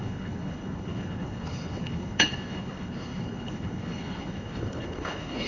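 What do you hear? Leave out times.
A metal spoon clinking and scraping against a ceramic bowl while tuna salad is spooned onto a saltine cracker: a few short, quiet clinks.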